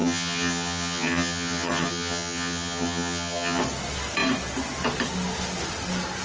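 Onion-tomato masala sizzling in a metal pan as a wooden spatula stirs it, scraping and knocking against the pan about once a second, some knocks with a short metallic ring.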